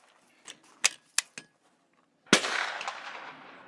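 Several sharp metallic clicks from the rifle's bolt action being handled, then a single loud gunshot about two and a half seconds in, its echo dying away over more than a second.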